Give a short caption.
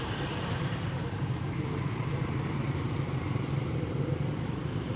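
Motor scooter engines running steadily at low revs nearby, a continuous low rumble.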